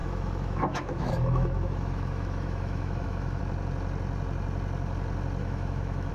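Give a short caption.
JCB 3DX backhoe loader's diesel engine running steadily at a low, even pitch.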